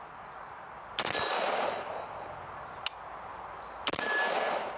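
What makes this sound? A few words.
rifle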